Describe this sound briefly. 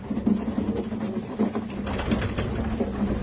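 Racing pigeons of the Scherens-Vangramberen strain cooing while they peck grain from a feeder, with a steady run of small rapid clicks under the low cooing.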